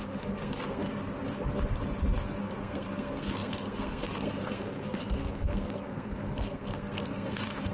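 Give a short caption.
Bubble-wrap mailer being handled and pulled open by hand: faint crinkling and scattered crackles of the plastic.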